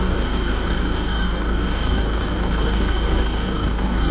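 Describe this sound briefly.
ADL Dart single-deck bus's diesel engine idling, heard inside the passenger saloon: a steady low rumble with a faint, thin high whine over it.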